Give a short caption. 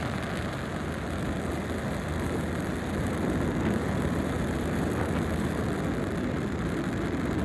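Rushing wind noise on the microphone, swelling and easing.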